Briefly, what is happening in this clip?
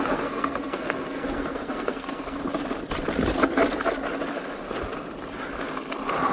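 Mountain bike rolling downhill on a dry dirt trail.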